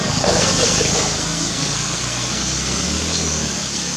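A motor vehicle's engine running, a low hum whose pitch shifts a little, easing slightly toward the end.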